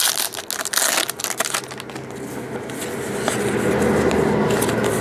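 Plastic trading-card pack wrapper torn open and crinkling, in a loud burst at the start and another about a second in. The rest is softer rustling as the cards are handled.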